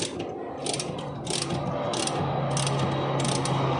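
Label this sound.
ratchet wrench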